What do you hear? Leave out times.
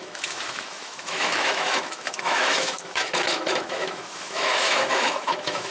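Sheet metal scraping and clanking as a stainless water tank is shifted around a wood stove's stovepipe, with a few sharp knocks among the rubbing.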